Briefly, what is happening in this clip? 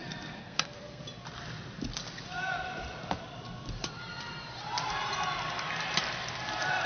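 Badminton rally in an arena: sharp clicks of rackets striking the shuttlecock scattered throughout.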